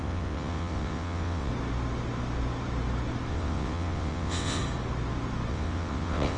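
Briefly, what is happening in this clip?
Commercial kitchen at work: a steady low hum of ventilation and equipment, with scattered clinks and knocks of pans, plates and utensils.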